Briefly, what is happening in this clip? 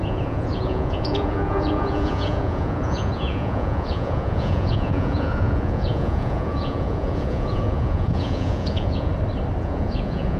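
Many short, high bird chirps scattered over a steady low rumble.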